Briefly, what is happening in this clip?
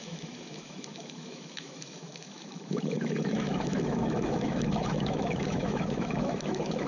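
Scuba diver breathing through a regulator underwater: a short hiss on each inhale.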